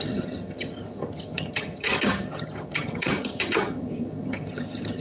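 Close-miked eating of noodles: quiet chewing with a scattering of sharp wet mouth clicks and smacks, the loudest between about one and a half and three and a half seconds in.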